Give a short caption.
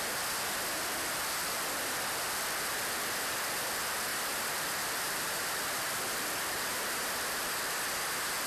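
Steady, even rushing noise of an RC jet in flight, heard from its onboard camera: airflow over the airframe and the Swiwin SW60 turbine blended into one constant hiss.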